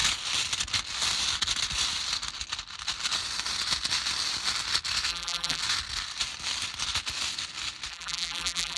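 Small letter tiles being stirred and rattled by hand, many tiles clicking against each other in a dense, continuous clatter.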